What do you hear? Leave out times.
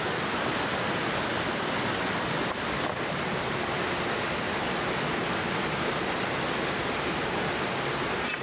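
Steady rush of a shallow, fast-flowing stream running over rocks, an even wash of water noise.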